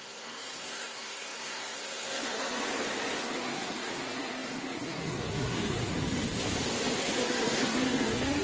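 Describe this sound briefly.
Ocean waves breaking on a sandy beach and washing up the shore in slow surges that swell and fade.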